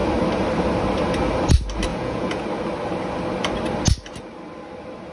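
Welder tack welding an aluminium charge pipe: two sharp snaps about two and a half seconds apart, over a steady shop hum that drops off after the second snap.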